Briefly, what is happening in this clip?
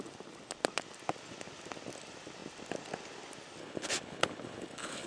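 A spoon stirring pancake batter in a metal pot, with irregular sharp clicks and taps as the spoon hits the pot.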